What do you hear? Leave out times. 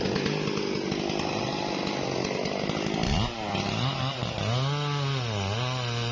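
Stihl MS440 two-stroke chainsaw cutting through a durian log, its engine pitch dipping and recovering again and again as the chain loads up in the wood.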